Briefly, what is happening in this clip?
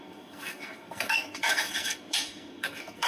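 A metal spoon scraping and clinking against a stainless-steel mixer-grinder jar and a bowl as ground meat is scraped out, in a run of irregular clinks and scrapes.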